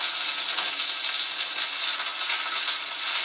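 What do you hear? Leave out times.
Stick (arc) welding on steel: the electrode's arc crackling and sizzling steadily and unbroken, a dense fine crackle.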